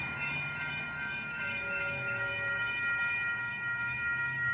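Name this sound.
crossing bell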